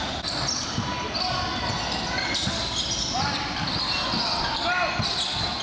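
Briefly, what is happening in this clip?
Live sound of a basketball game in a gym: a basketball bouncing on a hardwood court amid players' and spectators' voices calling out and chattering, echoing in the large hall.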